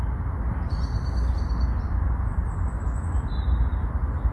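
A few faint, high-pitched bird chirps over a steady low rumble.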